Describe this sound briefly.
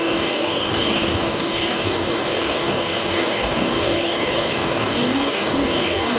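Electric hand mixer beating cake batter in a glass bowl, mixing in the flour.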